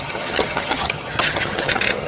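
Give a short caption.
A bicycle being ridden: irregular clicks, ticks and rattles from the bike over a steady rush of moving air, picked up by a camera swinging on the rider's neck.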